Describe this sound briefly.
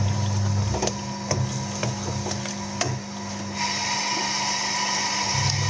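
Bottle gourd pieces frying in oily masala in a pan.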